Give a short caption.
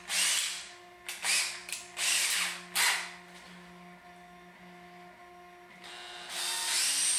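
Several short noises of handling.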